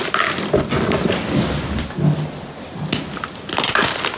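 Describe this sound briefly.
Blocks of reformed gym chalk crushed and crumbled by hand into loose chalk powder: a continuous run of dry crunching and crumbling with irregular sharp snaps.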